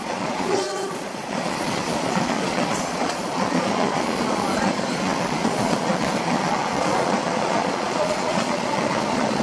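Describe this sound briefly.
Locomotive-hauled passenger train's coaches rushing past at speed: a loud, steady rolling roar with wheel clatter on the rails.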